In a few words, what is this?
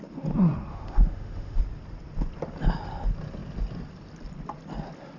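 footsteps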